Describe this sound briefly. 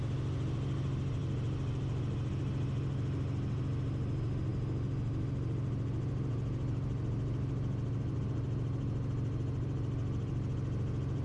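Helicopter engine and rotors droning steadily, heard from inside the cabin: a strong, even low hum with a faint high whine that drifts slowly in pitch.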